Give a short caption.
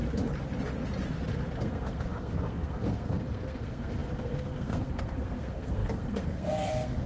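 Miniature ride-on train rumbling along its track with scattered clicks from the wheels and rails.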